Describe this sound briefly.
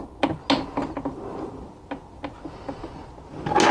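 Light metallic clicks and taps as a brass sight-glass oil pump is handled and screwed into its port by hand.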